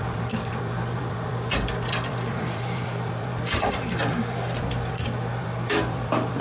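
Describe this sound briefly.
Scattered sharp metallic clicks and clinks of a wrench on brass flare fittings and copper tubing as an old thermostatic expansion valve is disconnected from its equalizing line and lifted out, over a steady low hum.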